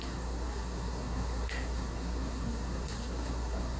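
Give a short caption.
Scattered, irregular small clicks from gloved hands handling a metal wristwatch case.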